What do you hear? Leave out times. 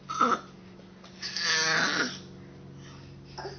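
A person coughing: a string of about nine short hacks.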